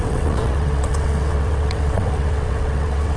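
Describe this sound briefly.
Scattered computer mouse clicks, a dozen or so at uneven intervals, over a steady low electrical hum.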